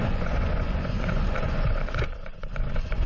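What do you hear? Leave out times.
Mountain bike descending a rough, rocky trail: a steady rush of wind on the camera microphone with tyres rolling and the bike rattling over the ground.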